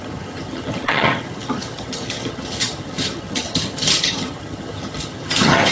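Chihuahua giving one sharp bark about half a second in, followed by a run of light clicks and scuffs from the dogs' claws on the wooden floor and the crate, with a rougher, louder burst near the end.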